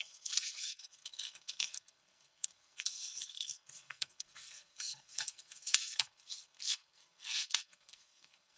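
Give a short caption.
Sheet of origami paper rustling and crackling as hands fold it and press the creases, in irregular bursts with short pauses.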